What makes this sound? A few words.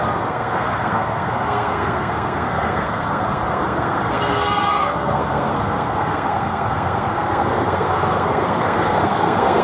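commuter train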